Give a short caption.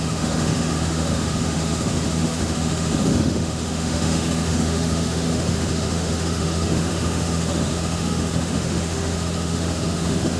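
A bus's diesel engine running steadily at road speed, heard from inside the cab, with a steady hum over road and wind noise.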